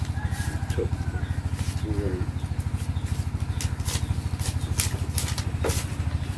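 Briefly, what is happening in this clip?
A small engine running steadily at idle, a low even drone throughout.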